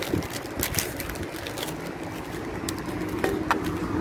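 City street background: a steady hum of distant traffic with a few short sharp clicks scattered through it.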